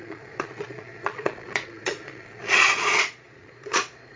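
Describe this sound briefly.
Aluminium extrusion enclosure parts and loose screws being handled and fitted together: a steady low hum with a single click.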